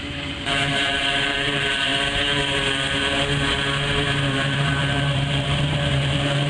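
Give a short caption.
John Deere forage harvester and the tractor beside it running steadily while chopping grass: a continuous engine and chopper drone.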